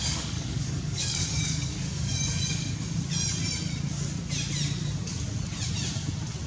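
Repeated short, high-pitched animal calls, about one a second, over a steady low hum.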